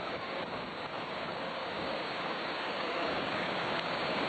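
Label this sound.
water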